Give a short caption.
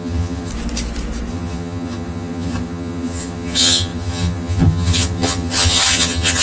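Foil trading-card pack wrappers (Prizm basketball hanger packs) crinkling and tearing open, with cards handled, in quick irregular crackles.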